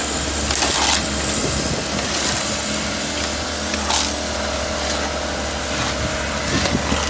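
Komatsu excavator's diesel engine running steadily, with hoes and shovels scraping and knocking in wet landslide mud now and then.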